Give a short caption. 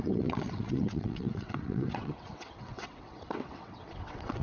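Tennis balls struck by racquets and bouncing on an outdoor hard court during a baseline rally.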